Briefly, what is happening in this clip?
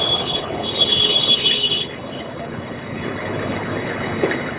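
Street traffic noise with heavy trucks running and indistinct voices.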